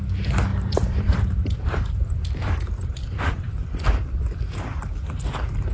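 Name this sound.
footsteps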